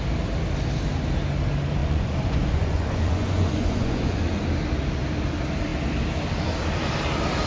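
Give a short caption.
City street traffic: car and motorbike engines running and passing.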